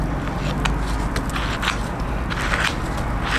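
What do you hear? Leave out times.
Metal palette knife spreading and scraping bean-paste frosting over a rice cake: soft smearing with a few sharp clicks of the blade.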